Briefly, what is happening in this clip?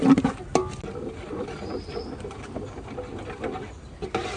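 A spoon stirring coconut cream in a large aluminium pot, scraping along the bottom with occasional knocks against the side. Animal calls can be heard in the background.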